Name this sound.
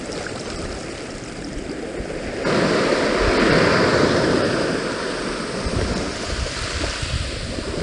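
waves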